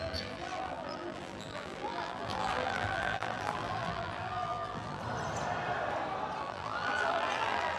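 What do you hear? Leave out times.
Game sound heard from the stands at a college basketball game in a reverberant gym: crowd voices and a basketball dribbling on the court.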